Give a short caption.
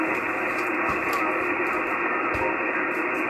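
Icom HF transceiver receiving the 80-metre band near 3.795 MHz, its speaker giving a steady, even static hiss with the treble cut off and no clear voice coming through.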